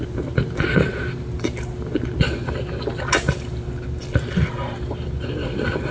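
A person chewing a mouthful of noodles close to the microphone, with scattered wet mouth clicks and smacks and one sharper click about three seconds in.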